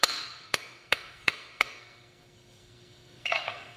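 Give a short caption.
Sharp hammer blows on the axe head, driving the handle back out of the eye.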